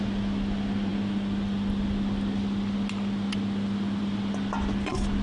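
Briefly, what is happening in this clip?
Steady machine hum at one fixed pitch, with a few light clinks of a metal spoon against a stainless steel ring mould as salad is pressed into it.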